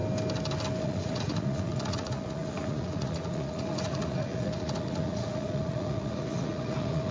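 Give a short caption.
Cabin noise of an Embraer 195 airliner touching down and rolling out on the runway: a loud, steady rumble with a continuous engine tone from its GE CF34 turbofans.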